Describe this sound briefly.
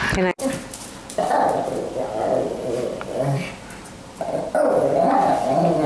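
Chihuahua growling and grumbling in a series of short bouts, separated by brief pauses.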